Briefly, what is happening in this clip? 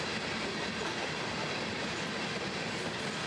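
Loaded coal train's hopper cars rolling past: a steady rumble and clatter of steel wheels on the rails.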